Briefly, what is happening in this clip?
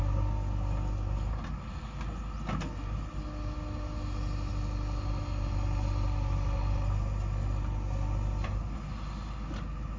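JCB 3DX backhoe loader's diesel engine running steadily as the backhoe digs earth, with a few short knocks of the bucket against soil and stones.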